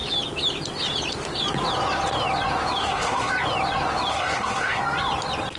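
Chickens: many short, high, falling chirps a few times a second, over a faint steady hum that sets in about one and a half seconds in, with a light click around then.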